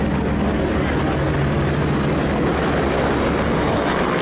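Helicopter flying, a steady rotor beat with engine noise.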